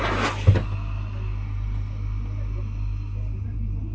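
Clothes iron pushed across a folded cotton binding strip on a pressing board, a swishing noise for under a second that ends in a knock about three quarters of a second in. After that only a low steady hum remains.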